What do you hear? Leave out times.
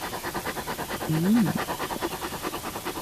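Large dog panting close up, quick and even.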